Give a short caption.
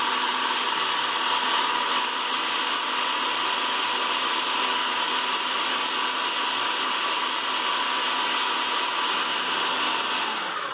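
Small food processor's motor and blade running steadily with a high whine, mixing crushed cornstarch biscuits with melted margarine for a cake crust.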